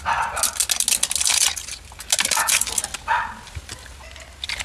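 Plastic shrink wrap crinkling and crackling as it is peeled off a perfume mist bottle, in two bursts of sharp crackles, the loudest about one and a half seconds in.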